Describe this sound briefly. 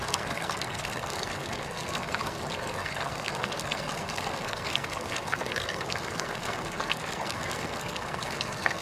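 Shallow stream running over rocks: a steady rush of water with many small splashes and trickles through it.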